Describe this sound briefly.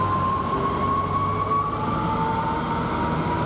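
Truck engines running as trucks work round a steep mountain hairpin, with a steady high whine over the top that drifts slightly in pitch.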